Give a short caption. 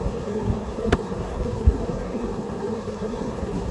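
Honeybees buzzing steadily over an opened hive.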